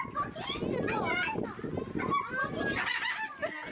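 Children's voices with a bird's calls mixed in.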